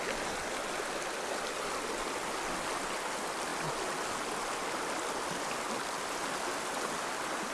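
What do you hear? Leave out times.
Shallow mountain creek rushing over a gravel-and-rock riffle, a steady wash of running water.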